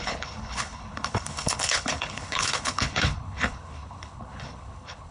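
Plastic art marker pens clicking and clacking against one another as a row of them is shuffled and rearranged by hand, with a quick run of sharp clicks in the middle and a light handling rustle around it.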